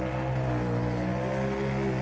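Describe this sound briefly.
Side-by-side UTV engine revving hard over and over while it churns through deep mud.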